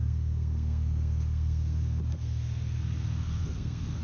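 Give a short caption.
A sharp click.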